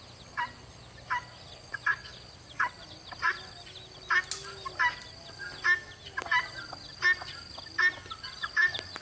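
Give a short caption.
A bird calling over and over in short, evenly spaced calls. They start slow.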